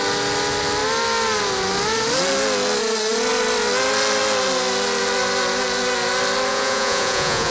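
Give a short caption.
Brushless motors and 5-inch propellers of a mini H-frame FPV quadcopter, Tiger 1806 2300KV motors with Gemfan 5x3 props, whining in flight as heard from a camera on the frame, the pitch rising and falling with throttle.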